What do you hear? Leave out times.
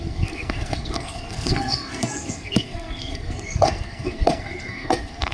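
Hatchet chopping and splitting thin pieces of wood resting on a stone. A series of sharp strikes.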